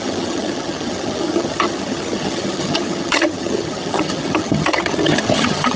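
Scattered sharp knocks and clicks from someone clambering out of the rusty steel cab of an abandoned narrow-gauge locomotive: one loud knock about three seconds in and a quick cluster near the end, over a steady rustling hiss.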